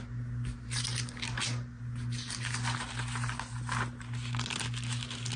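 Thin 28 GSM Bible paper pages being turned by hand: soft, scattered rustles and crinkles of the page. A faint steady low hum sits underneath.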